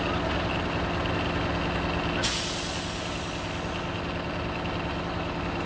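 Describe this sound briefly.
A large engine running steadily.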